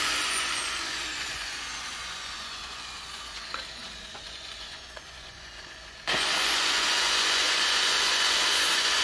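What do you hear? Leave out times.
Electric angle grinder running at full speed against the edge of a panel.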